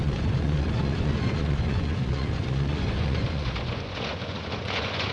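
Loud, steady rumbling roar with a crackling hiss over it, easing off a little in the last two seconds.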